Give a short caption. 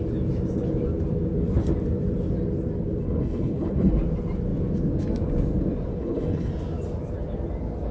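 Commuter train running along the track, heard from inside the carriage.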